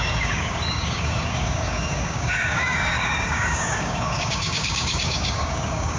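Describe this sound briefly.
Hawaiian morning bird chorus: several birds singing.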